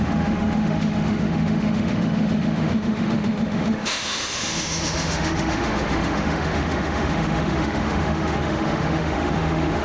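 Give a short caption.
Diesel locomotives of a narrow-gauge CBH Group grain train passing close by, engines running with a low rhythmic throb under a steady whine.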